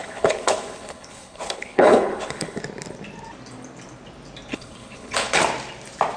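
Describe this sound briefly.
Potting soil being added and worked into a terracotta pot by hand: irregular bouts of scraping and rustling.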